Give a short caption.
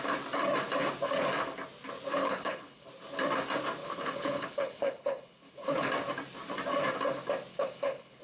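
A metal spatula stirring and scraping against a nonstick pot as shredded vegetables stir-fry over a steady sizzle.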